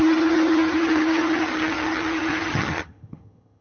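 Audience applauding in a hall over a steady low hum, cut off suddenly about three seconds in, then near silence.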